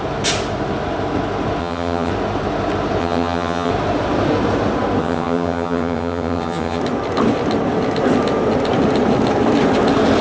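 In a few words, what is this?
freight train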